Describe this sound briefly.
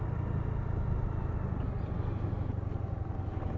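Honda Activa scooter's single-cylinder four-stroke engine running steadily while riding along, a continuous low rumble with fast, even pulsing.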